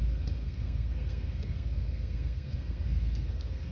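Steady low room hum with a few faint, light ticks scattered through it, as a paint-covered pine cone is pressed onto paper.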